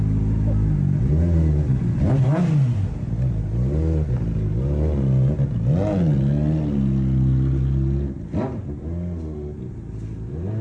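Honda CBR600RR's inline-four engine through a loud Yoshimura slip-on exhaust as the bike is ridden, revs climbing and falling back several times, easing off near the end.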